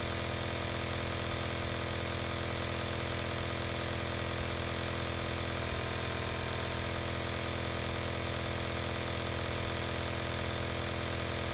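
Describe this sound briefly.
Compressor nebulizer's electric air pump running continuously: a steady mechanical hum with an even hiss over it.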